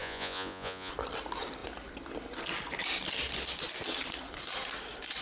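Close-up eating sounds: chewing and biting into deep-fried chicken wings, with crunches, clicks and mouth noises that come in two louder spells partway through and near the end.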